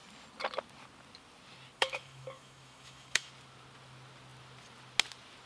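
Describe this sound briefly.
Small campfire of damp twigs catching.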